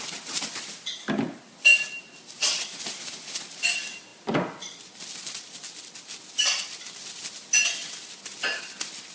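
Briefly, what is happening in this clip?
A Bengal kitten leaping and landing on a hardwood floor: irregular thumps.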